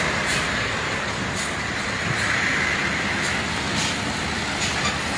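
Steady road traffic noise from trucks on a highway, with a few faint clicks.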